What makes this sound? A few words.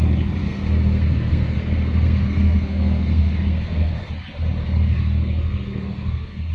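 engine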